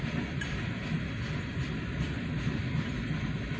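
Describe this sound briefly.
Loaded freight tank cars rolling past on steel wheels: a steady low rumble of wheels on rail.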